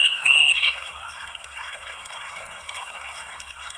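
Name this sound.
thrush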